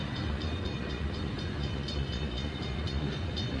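A freight train of tank cars rolling past with a steady rumble. Over it a railroad crossing bell rings quickly, about five strikes a second.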